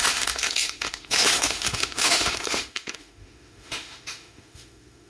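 Select football trading-card pack being torn open, its foil wrapper crinkling and crackling for about four seconds, then a few faint ticks as the cards are handled.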